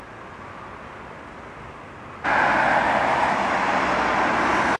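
Steady outdoor city traffic noise. About two and a half seconds in it jumps abruptly to a much louder rushing road and wind noise of a car on the move, which cuts off suddenly near the end.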